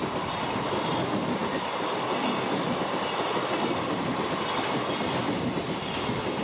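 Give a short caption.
Freight train of container flat wagons, Koki 106 and Koki 107 types among them, rolling past at close range, a loud steady rumble with the wheels clattering over the rail joints.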